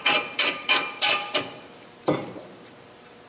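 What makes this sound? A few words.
lug nut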